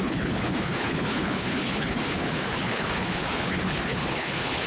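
Heavy rain pouring down steadily in a dense, even hiss.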